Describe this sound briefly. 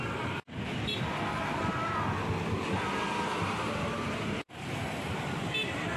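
Road traffic and bus engines running as buses full of football supporters pass.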